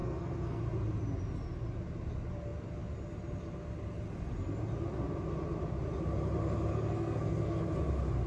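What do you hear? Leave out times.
Interior of a Nova Bus LFS city bus under way.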